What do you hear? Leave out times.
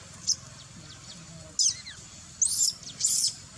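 Short, high-pitched animal calls.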